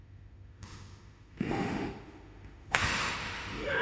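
Badminton racket striking a shuttlecock: one sharp smack about three seconds in, ringing on in the large hall, after a softer stretch of court noise. A voice starts just at the end.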